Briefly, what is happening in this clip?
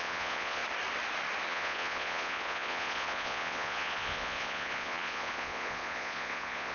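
Audience applauding steadily.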